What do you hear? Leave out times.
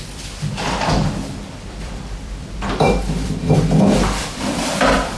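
Scattered handling noises, soft rustles and knocks.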